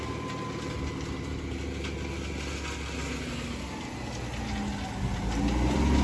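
Dump truck's diesel engine running steadily with the bed raised for tipping; about four and a half seconds in its pitch rises and dips and the sound grows louder.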